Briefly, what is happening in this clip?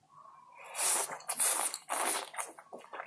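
Fork twirling oily noodles on the plate.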